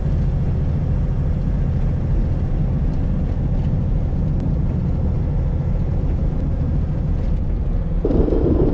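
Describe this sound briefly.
Steady low rumble of a Mack Granite plow truck's diesel engine and road noise, heard from inside the cab while driving.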